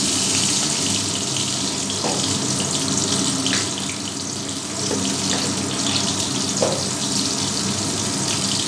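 Pieces of pointed gourd frying in hot mustard oil in an aluminium kadai, a steady sizzling hiss.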